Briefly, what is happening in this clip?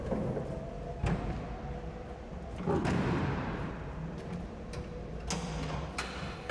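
A steady faint hum with several sharp knocks echoing in a large hard-floored hall.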